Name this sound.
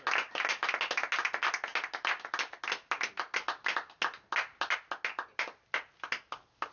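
applause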